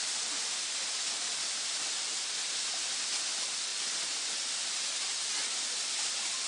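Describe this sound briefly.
Dark Hollow Falls, a waterfall cascading over boulders, giving a steady, even rush of falling water.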